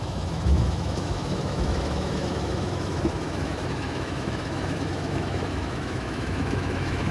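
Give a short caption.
Ford F-250 pickup's engine running at low revs as the truck crawls over a rock step.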